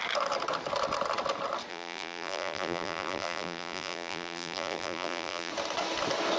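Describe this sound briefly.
Metal-on-metal clicking and rattling of a scissor jack's crank and a wheel brace working a steel wheel's bolts.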